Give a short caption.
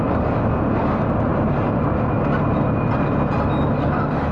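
Liebherr R974 C crawler excavator's diesel engine running steadily while its steel tracks clatter as the machine travels.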